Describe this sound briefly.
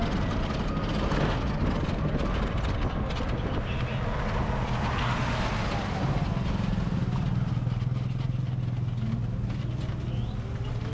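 Ride in a battery-powered e-rickshaw (toto).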